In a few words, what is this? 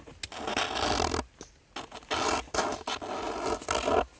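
rustling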